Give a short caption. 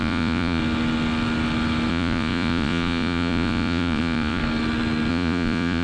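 Honda CB300F Twister single-cylinder engine, fitted with a tuned camshaft, running flat out in sixth gear at about 160 km/h, heard on board with wind noise. The engine note holds one steady pitch, the sign of the bike sitting at its top speed.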